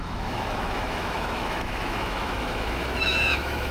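Steady road and wind noise of traffic, heard from inside a moving car, with a low engine hum under it. About three seconds in, a brief high pitched tone cuts through.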